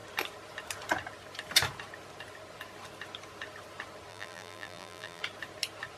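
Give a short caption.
Irregular small clicks and taps of a plastic RC toy car steering unit being handled and pushed back together by hand, its clip-together plastic parts knocking against each other.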